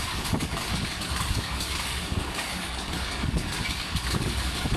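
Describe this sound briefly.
Pakistani passenger train running at speed, heard from inside a carriage: a steady rumble and rattle of the wheels on the rails, with irregular clicks and knocks.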